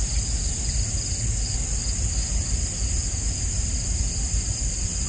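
Steady high-pitched drone of a summer insect chorus, with a low rumble underneath.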